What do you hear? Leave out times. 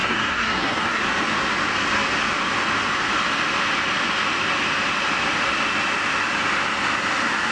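The four GEnx turbofan engines of a Boeing 747-8F freighter at takeoff power, a loud steady jet roar during the takeoff run.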